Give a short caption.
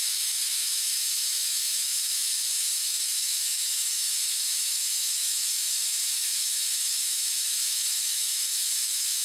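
Stovetop pressure cooker venting steam through its vent pipe in a loud, steady hiss, its weighted pressure regulator held lifted to let the pressure out.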